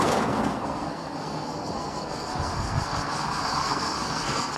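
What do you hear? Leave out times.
Road traffic passing along the road, a steady roar that swells and fades as vehicles go by several times. A high, pulsing buzz runs underneath.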